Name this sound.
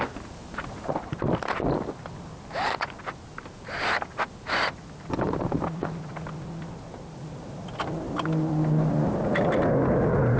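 wooden frame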